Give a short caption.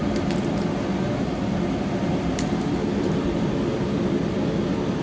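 Steady low background hum.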